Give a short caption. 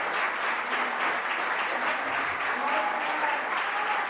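A live audience applauding at length, with scattered shouts and voices in the crowd.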